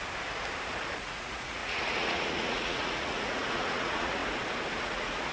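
Steady hiss of noise with no distinct events, growing a little louder about two seconds in and holding.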